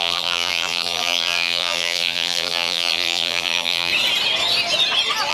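Many caged oriental magpie-robins singing at once: a loud, dense chorus of quick, overlapping whistled phrases and chatter that never lets up.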